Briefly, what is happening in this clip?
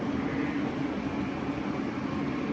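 Model train of powered BNSF ES44AC diesel locomotives and flatcars running past on tabletop track: a steady, unbroken rumble of the wheels and motors.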